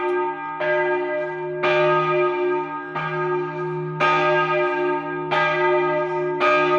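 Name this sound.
church bell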